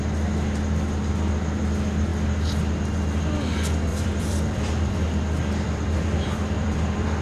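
Steady low drone with a constant pitch, with a few faint clicks about halfway through.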